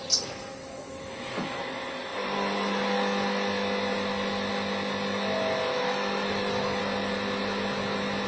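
Haas TL-15 CNC lathe machining an aluminium part: a high whine falls away and ends with a click under half a second in. From about two and a half seconds in, the machine runs with a steady hum.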